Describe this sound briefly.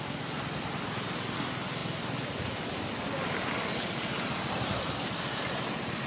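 Steady outdoor background noise.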